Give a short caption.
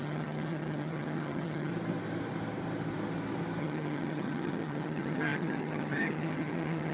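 Large diesel tractor engine idling steadily.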